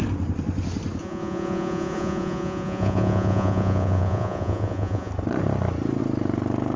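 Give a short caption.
Honda Grom's small single-cylinder engine running as the motorcycle rides through traffic, with wind and road noise on the helmet camera.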